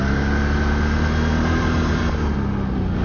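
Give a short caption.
ATV engine running under way, its pitch climbing and falling several times as the throttle is opened and eased.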